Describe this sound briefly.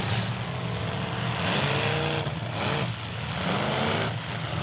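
Several demolition derby cars' engines running hard, revving up and down over and over as the cars maneuver, with sharp crunching bangs of car-on-car hits several times.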